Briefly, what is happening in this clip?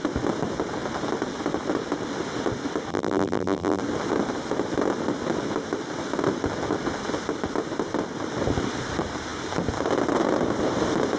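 Aerial fireworks display going off without pause.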